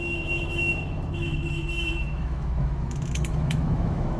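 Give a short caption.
A spectacle frame's rim clicking and creaking as a cut bifocal lens is pressed into it by hand.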